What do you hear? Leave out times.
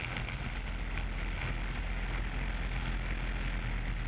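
Briggs & Stratton Animal four-stroke single-cylinder kart engine running at race speed, a steady drone, with wind rushing over the onboard microphone.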